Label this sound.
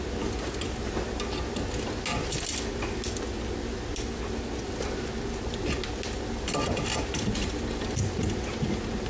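screwdriver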